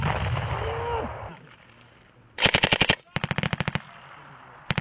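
A sharp bang with a low rumble dying away over about a second and a half, then three short bursts of rapid automatic fire from a belt-fed general-purpose machine gun firing blanks.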